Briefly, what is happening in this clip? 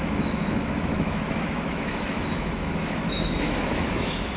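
Steady drone of slow-moving heavy road traffic at close range: the engines and tyres of a multi-axle heavy-haul truck and nearby motorcycles.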